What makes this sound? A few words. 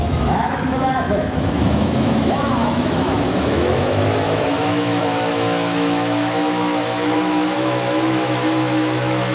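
pulling tractor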